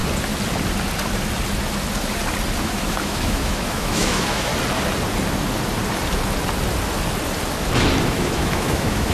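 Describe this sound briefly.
Steady heavy rain with low rolls of thunder. A few louder crackling surges come through.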